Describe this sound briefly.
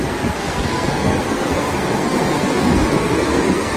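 Sea surf breaking and washing up a sandy shore in a steady rush, with wind buffeting the microphone in low irregular rumbles.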